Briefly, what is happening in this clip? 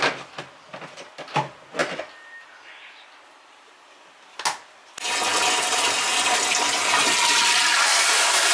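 A few knocks and clicks of hose fittings being handled.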